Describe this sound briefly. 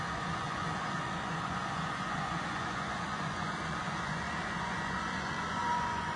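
Engine of a 1993 Seagrave aerial ladder fire truck running steadily while it powers the aerial ladder being raised, with a steady whine over the engine note.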